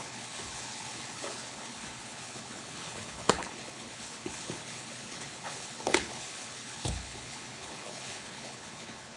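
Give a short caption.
Packing tape on a cardboard shipping box being slit with a small knife and the flaps pulled open.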